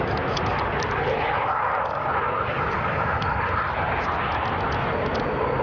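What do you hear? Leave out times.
Loud, steady jet engine noise from a Panavia Tornado's two RB199 turbofans as the jet lands and rolls along the runway.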